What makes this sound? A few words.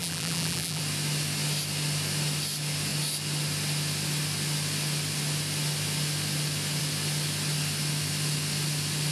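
belt grinder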